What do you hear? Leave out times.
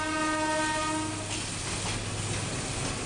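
Sri Lanka Railways M5B class diesel locomotive no. 772 pulling a passenger train out of the station.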